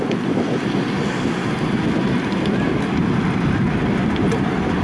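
Wind buffeting the microphone: a steady rough rumble that grows slowly louder, with a few faint ticks.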